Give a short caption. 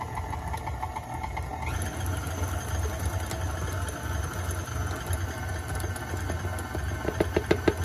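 KitchenAid stand mixer's motor running steadily, its flat beater turning through thick banana bread batter in a stainless steel bowl.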